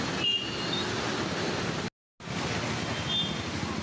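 Steady road traffic noise from passing motorbikes and cars, with a short high tone about half a second in; the sound cuts out completely for a moment a little after two seconds.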